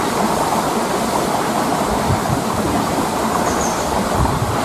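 Steady rush of flowing water in a mountain stream, an even noise with no breaks.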